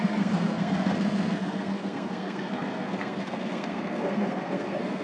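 Powerboat engines running at low cruising speed as the boats pass: a steady, loud engine drone with a strong low hum.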